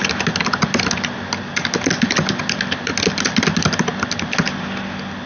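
Typing on a computer keyboard: a run of quick keystroke clicks that stops near the end.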